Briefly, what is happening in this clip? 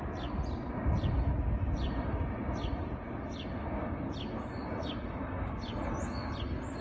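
Low, steady rumble of a jet airliner on final approach passing overhead.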